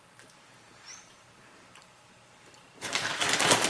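Near quiet for about three seconds, broken by one faint, short rising squeak about a second in. Then a plastic bag of shredded mozzarella crinkles loudly as it is picked up and shaken over the pizza.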